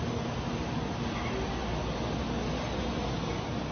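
N700-series Shinkansen train moving slowly along the platform as it pulls in: a steady running noise of the passing cars with a faint hum.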